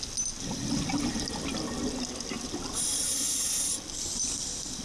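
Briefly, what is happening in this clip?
Scuba diver breathing through a regulator underwater.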